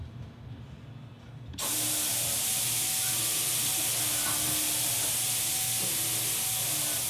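An automated spray-tan booth's nozzles start spraying about two seconds in: a sudden, loud, steady hiss of tanning mist.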